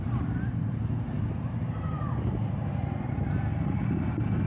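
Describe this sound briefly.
Steady low outdoor rumble with distant shouting voices from a protest crowd.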